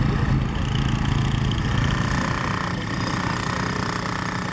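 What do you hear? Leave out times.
An engine running steadily, with several people talking over it.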